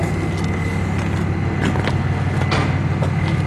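An engine idling steadily, a low even hum, with a few light ticks over it.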